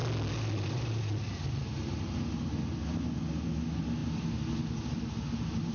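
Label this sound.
car engine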